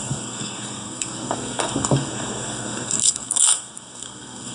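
Small handling noises as carbon-fibre drone frame parts are moved about on a workbench mat: a few light clicks and, about three and a half seconds in, a brief scraping rustle.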